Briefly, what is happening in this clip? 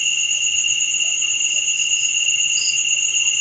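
Night insects, crickets, trilling without a break as a steady high-pitched drone. Faint scattered clicks and short chirps sound over it.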